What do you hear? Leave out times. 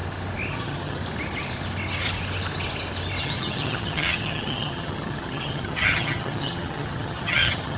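Acorn woodpecker pecking a palm trunk.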